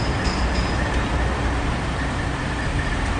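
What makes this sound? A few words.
alarm clock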